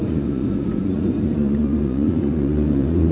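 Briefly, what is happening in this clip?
Karsan Bredamenarinibus Avancity+L CNG city bus under way, heard from inside the cabin: a steady engine and road rumble, with a drivetrain whine that falls in pitch as it slows.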